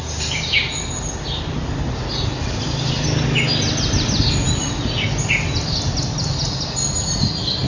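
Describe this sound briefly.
Small birds chirping and twittering again and again over a steady low background rumble.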